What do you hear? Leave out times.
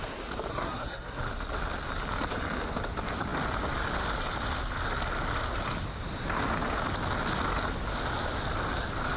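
Wind rushing over the camera microphone and tyres crunching on loose gravel as a mountain bike descends a rough forest track at speed, with the rattle and knock of the bike over stones.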